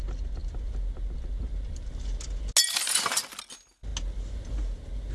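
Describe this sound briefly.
Jeep Wrangler engine idling with a steady low rumble, heard inside the cabin.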